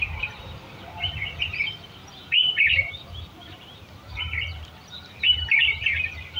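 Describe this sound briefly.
House sparrows chirping in short scattered bursts.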